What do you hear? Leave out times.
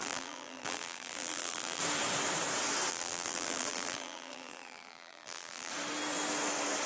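Active 2.0 electric pressure washer spraying, rinsing Wet Coat spray sealant off a car's wheels: a loud, steady hiss of the water jet over the pump motor's hum.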